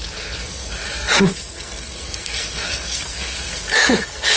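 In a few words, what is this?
man's voice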